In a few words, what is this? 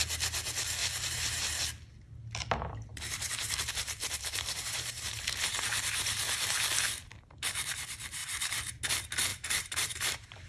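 wire brush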